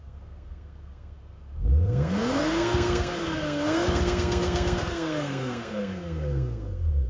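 BMW E36 engine revved from idle, climbing steeply to high revs about two seconds in, held there for roughly three seconds with a brief dip, then let fall back toward idle. It is running with its ECU-tuned rev limit raised to about 7100 rpm. The sound cuts off abruptly near the end.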